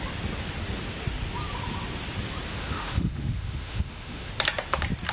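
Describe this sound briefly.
Outdoor ambience.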